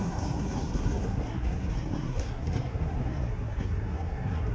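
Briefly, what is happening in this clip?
Onboard sound of a vehicle lapping a wet race circuit: its engine running on with a loud, steady rumble of tyres on wet tarmac and wind.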